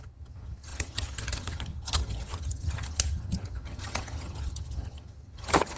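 Footsteps crunching and crackling through dry fallen leaves and twigs on a woodland floor, in irregular steps, with a louder crunch near the end.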